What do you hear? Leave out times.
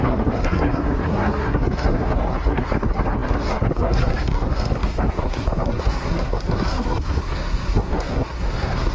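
Mountain bike descending a rough dirt downhill trail, with steady loud wind buffeting the camera's microphone over continuous tyre noise. Frequent short knocks and clatter come from the bike over rough ground.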